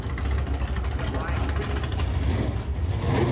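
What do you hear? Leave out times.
Super Gas drag car's V8 engine idling with a steady low rumble.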